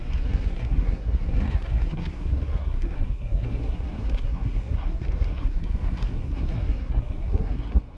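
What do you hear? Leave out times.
Wind buffeting a chest-mounted camera's microphone as a mountain bike descends a dirt singletrack at speed, mixed with the rumble of knobby tyres on the trail and a few light knocks from the bike over bumps.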